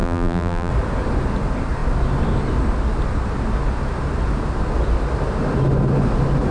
Brussels, Jardin Expérimental Jean Massart Experimental Garden